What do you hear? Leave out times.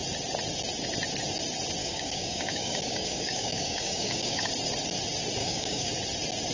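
Steady outdoor hiss from the nest camera's microphone, with a high, even whine and faint scattered ticks.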